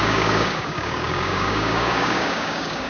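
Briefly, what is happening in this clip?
Diesel engine of a JCB backhoe loader working a loading cycle, its pitch rising and falling again and again as it drives and lifts the bucket.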